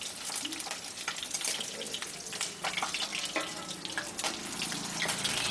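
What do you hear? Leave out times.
Pabda fish frying in hot mustard oil in a kadai: a steady, dense sizzle with many small sharp pops of spattering oil.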